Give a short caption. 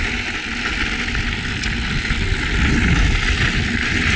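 Mountain bike rolling along a dirt trail: a steady, uneven rush of tyre and wind noise.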